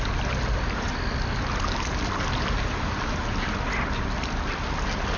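Steady wind rumbling on the microphone over the water, with a few faint clicks.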